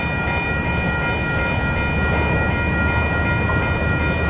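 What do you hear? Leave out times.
Empty ethanol tank cars of a freight train rolling past at close range, a continuous steady rumble of wheels on rail. A steady high-pitched tone rings over it the whole time.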